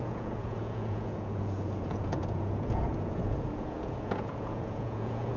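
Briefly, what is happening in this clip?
Car engine running at road speed, its note rising and falling with the revs, over tyre noise on a wet road.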